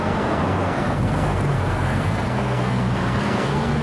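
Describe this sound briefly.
Steady road traffic noise from vehicles crossing the bridge alongside.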